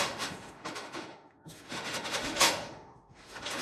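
Hands working inside an opened clothes dryer cabinet: irregular clicking, scraping and clattering of sheet metal, parts and wiring, with one sharp knock about two and a half seconds in.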